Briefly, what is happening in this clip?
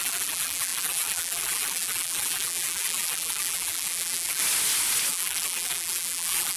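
Heavy rain pouring steadily onto pavement and puddles, a constant hiss.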